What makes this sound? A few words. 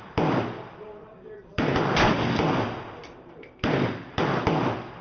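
rifle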